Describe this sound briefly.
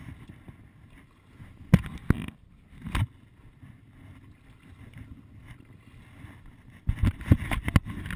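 Stand-up paddleboard paddle strokes through calm bay water, a steady low slosh and lapping.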